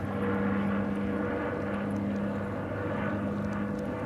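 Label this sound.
engine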